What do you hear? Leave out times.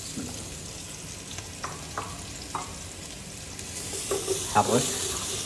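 Garlic, shallots, curry leaves and whole spices frying in oil in a metal cooking pot, sizzling, while a wooden spatula stirs them with scraping and tapping against the pot.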